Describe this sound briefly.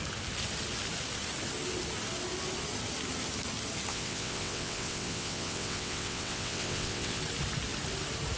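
Water feature in a paved city square, its falling water splashing in a steady rush.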